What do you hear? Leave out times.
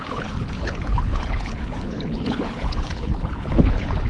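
Kayak paddle strokes splashing in the water, with wind rumbling on the microphone.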